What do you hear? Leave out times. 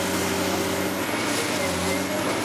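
Caterpillar 385C LME excavator's diesel engine running under working load, its pitch dipping and recovering again and again as the hydraulics swing, dump and raise the boom.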